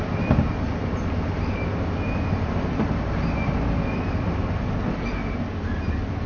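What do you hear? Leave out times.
Volvo B7RLE single-deck bus's straight-six diesel engine running as the bus drives, heard from inside the saloon, with small squeaks and rattles from the fittings.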